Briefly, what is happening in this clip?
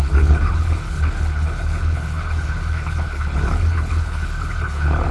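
Small kicker outboard motor running steadily at trolling speed, a continuous low rumble, mixed with wind buffeting the microphone.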